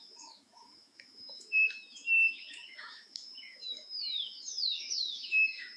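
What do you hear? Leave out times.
Striped cuckoo, the bird called yasy yateré, whistling.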